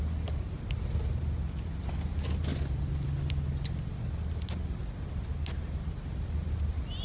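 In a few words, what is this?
songbird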